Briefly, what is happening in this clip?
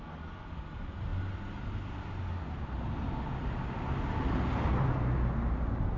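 A car approaching and passing close by.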